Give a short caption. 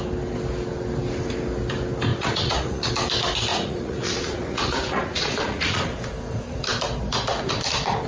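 Typing on a computer keyboard: several quick runs of keystrokes with short pauses between them, as a search is typed into a web browser.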